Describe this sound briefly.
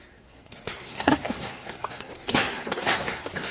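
Steel plate armor and weapons clanking in close grappling: irregular sharp metallic clangs and rattles as the armored fighters strike and shove each other against a metal pipe fence.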